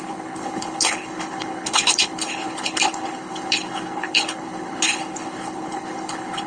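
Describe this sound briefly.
Someone eating a beet vinaigrette salad with a fork.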